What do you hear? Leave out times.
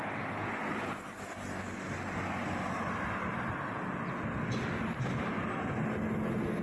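Road traffic: cars passing close by on a multi-lane road, a steady wash of tyre and engine noise.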